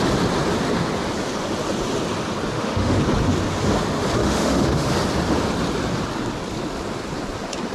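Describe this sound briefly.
Wind buffeting the microphone over the wash of surf among breakwater rocks, a steady rumbling noise that swells and eases.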